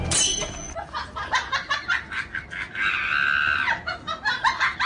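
Loud laughing in quick repeated bursts, with a held shriek about three seconds in. A brief high falling whistle-like tone comes near the start.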